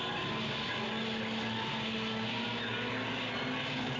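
Live psychedelic rock band playing a loud, dense drone: long held notes over a thick wash of distorted noise, with violin and electric guitar on stage.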